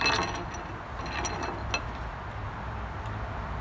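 Light clicks and clinks of fly-rod sections knocking together as they are handled: a cluster right at the start, then a few single clicks between one and a half and two seconds in.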